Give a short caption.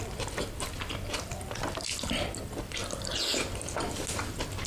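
Close-miked chewing and biting of fish head, rice and a fresh red chili eaten by hand, with wet smacking and crunching.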